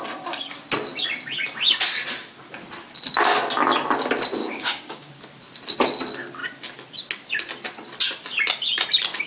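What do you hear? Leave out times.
Budgerigar chirping and chattering while knocking small toy balls about, with irregular clicks and clatters mixed with short chirps.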